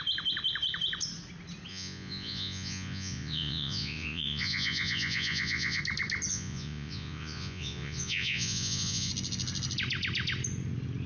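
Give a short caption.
Several wild birds singing and calling, overlapping.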